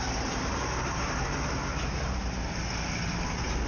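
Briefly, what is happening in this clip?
Road traffic passing close by: trucks, buses and motorcycles, their engines rumbling and swelling as each vehicle goes past, with horns tooting now and then.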